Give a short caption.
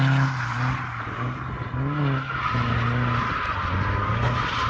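Nissan 240SX drifting.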